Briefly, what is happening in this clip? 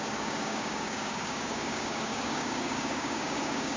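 A steady machine drone: a constant low hum under a broad hiss, unchanging throughout.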